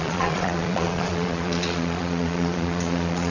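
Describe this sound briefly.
Pit bulls chewing raw whole fish in wire crates: scattered short crunches and sharp clicks.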